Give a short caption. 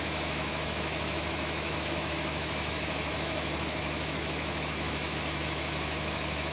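Band sawmill running steadily while its blade cuts lengthwise through a large trembesi (rain tree) log: a constant loud machine hum with a steady low drone.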